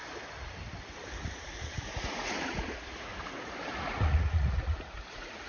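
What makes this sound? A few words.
waves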